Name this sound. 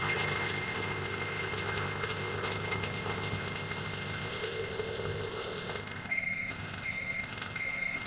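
truck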